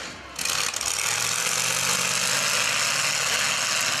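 Several demolition-derby cars' engines running together at idle, a loud, steady engine noise that dips briefly just after the start and cuts off abruptly near the end.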